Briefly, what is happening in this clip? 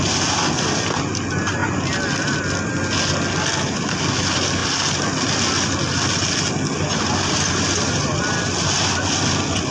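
Eating sounds over a steady low outdoor rumble.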